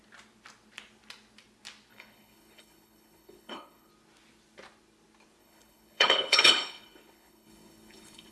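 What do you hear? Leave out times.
Kitchen clatter of dishes and utensils: scattered clicks and knocks.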